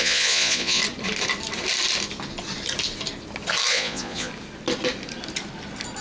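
Eating sounds: a fork scraping in a plastic meal tray in three short rasps, then a few sharp clicks of the fork against the tray.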